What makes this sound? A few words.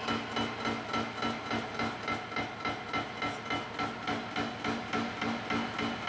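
milling machine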